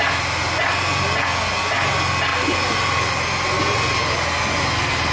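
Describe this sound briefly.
Electric rotary polisher with a wool pad running steadily while buffing a car's paint, a held whine over a low hum.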